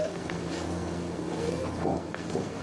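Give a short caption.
A wooden spatula stirring and knocking in a frying pan of mushrooms and tomato, giving scattered light clicks. A steady low hum runs underneath.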